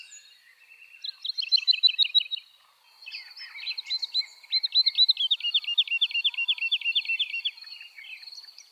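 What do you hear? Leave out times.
Woodlark singing: about half a dozen phrases, each a fast run of repeated liquid notes, some sliding down in pitch, with short pauses between phrases. A faint steady high tone runs underneath.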